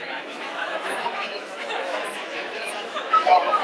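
Many people talking at once in a room, a steady hubbub of overlapping conversations with no single voice standing out, a little louder near the end.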